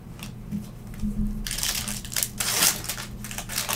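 A few light ticks of cards being handled, then, from about one and a half seconds in, a foil trading-card pack wrapper crinkling as it is handled and torn open.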